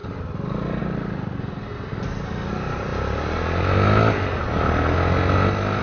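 Motorcycle engine running while riding, heard from the rider's seat, with the engine pitch rising as it accelerates about halfway through.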